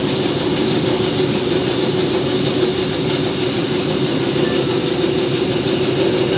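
Diesel passenger train running steadily along the line, heard from inside the carriage: an even, constant noise of the train and its wheels on the rails.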